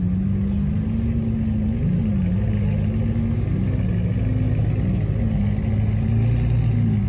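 Lamborghini Aventador SVJ's V12 engine running at a low, steady idle while the car creeps along at walking pace, its note wavering slightly up and down with light throttle.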